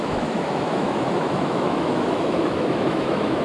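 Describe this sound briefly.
A shallow, rocky creek rushing steadily over stones: a constant, even wash of water.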